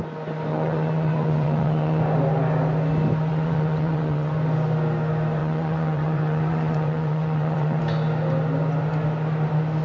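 Steady engine drone: one strong low hum with fainter steady tones above it, unchanging throughout, typical of ship diesel machinery.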